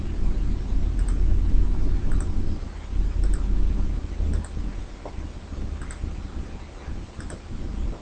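Computer mouse clicking: single clicks about once a second, as wall segments are placed in a CAD program. A low rumble underneath is strongest in the first three seconds.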